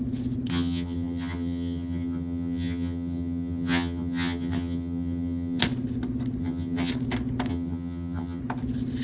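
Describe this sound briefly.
Construction-paper cutouts being handled and pressed down by hand as they are glued on: scattered soft rustles and rubs with a few sharp little clicks, over a steady low hum.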